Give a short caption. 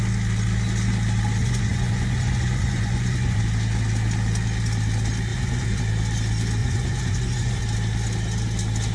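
Farm tractor diesel engine running steadily while pulling a seed drill.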